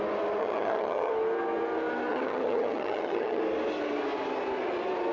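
Several racing motorcycle engines at high revs on the circuit, their overlapping pitches mostly falling as the bikes pass and brake.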